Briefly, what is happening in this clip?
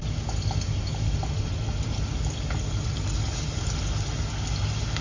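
Flour-coated chicken wings deep-frying in a pot of hot oil: steady sizzling and bubbling with scattered small pops.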